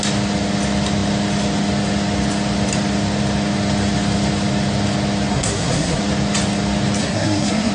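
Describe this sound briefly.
Steady mechanical hum, like a kitchen exhaust fan or appliance motor, with a few faint clicks of metal tongs as a paratha is turned on the tawa.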